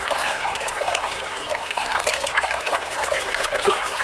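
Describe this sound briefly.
A small stream of water pouring into a koi pond: a steady trickle made of many small splashes.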